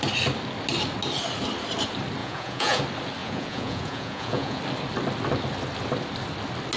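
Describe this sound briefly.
A metal spatula scraping and stirring diced vegetables in a metal wok, in repeated quick strokes, over a steady sizzle of the simmering sauce.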